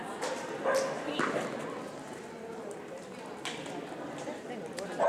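Border collie giving short barks while it runs an agility course, the loudest a little past five seconds in, over the echoing murmur of people talking in a large hall.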